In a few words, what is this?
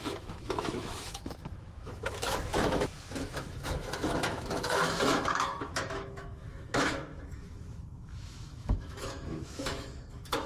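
hammering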